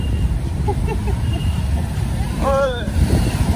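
Steady low rumble of a motorcycle in motion, its engine and wind on the microphone while riding. A voice calls out briefly about two and a half seconds in.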